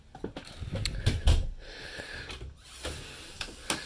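A few scattered knocks and clicks, with one heavier low thump about one and a half seconds in.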